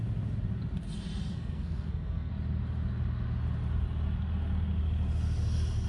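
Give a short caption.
Steady low rumble of a car's engine and road noise heard inside the cabin.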